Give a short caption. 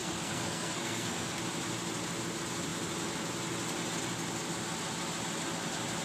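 Engine running steadily.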